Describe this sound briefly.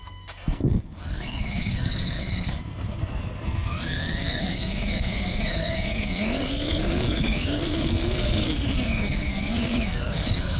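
Radio-controlled rock crawler's electric motor and gear drivetrain whining as it drives, the pitch wavering up and down with the throttle.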